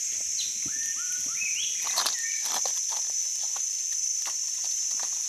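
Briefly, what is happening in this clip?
Insects shrilling steadily in the forest, one high continuous drone.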